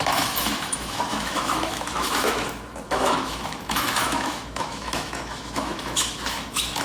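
A plastic ball clattering and knocking around inside a plastic ring-shaped cat track toy as a puppy plays at it, in irregular bursts of taps and rattles.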